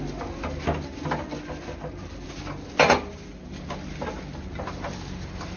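Light clinks of an aluminium pot lid being settled on the pot, then a sharp single click about two and a half seconds in as the portable butane gas stove's knob is turned to light the burner, and another click at the very end.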